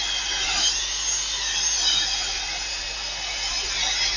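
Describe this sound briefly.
Embossing heat tool running, a steady blowing hiss, drying wet acrylic paint on a gelli plate print.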